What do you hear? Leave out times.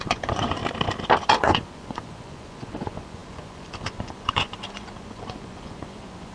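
Irregular clicks, taps and scrapes of hands handling cooling fans, wires and tools on a wooden table.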